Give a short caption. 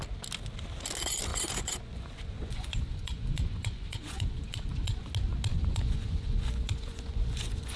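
Metal tent stakes clinking together.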